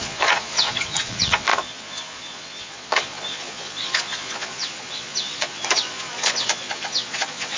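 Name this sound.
fishing tackle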